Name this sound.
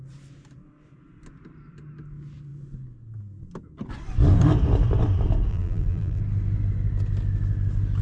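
car engine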